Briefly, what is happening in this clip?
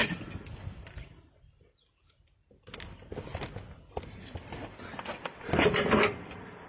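Scattered metal clinks and scrapes from the lower shock absorber mounting bolt of a Skoda Fabia's rear axle being pulled out of its bracket and handled.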